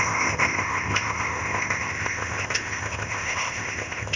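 Myford lathe running at slow speed on a coil-winding job, a steady motor hum, with a few sharp clicks from the turns counter counting the armature windings.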